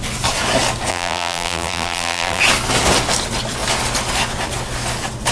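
Stiff rip-stop fabric rustling and scraping as hands work a padded divider into a shoe bag and press it onto Velcro strips. The handling comes in uneven bursts, busiest from about a half to two and a half seconds in.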